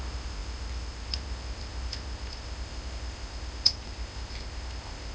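Small metallic ticks from a lock pick working the pins of an Assa Twin Exclusive cylinder lock under tension, with one sharper click about three and a half seconds in.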